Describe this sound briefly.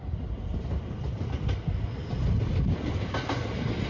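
Rapid Marine Liner electric multiple-unit train passing, its wheels clicking over the rail joints.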